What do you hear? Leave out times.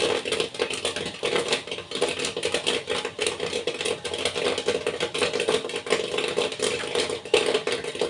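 Popcorn machine kettle popping a batch of kernels.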